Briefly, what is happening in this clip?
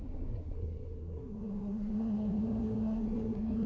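Turbocharged 2.0-litre four-cylinder of a tuned Volkswagen Golf Mk6 GTI with a Milltek centre pipe and Ragazzon cat-back exhaust, heard from inside the cabin while lapping a track. Revs climb under full throttle and drop back several times with gear changes and lifts.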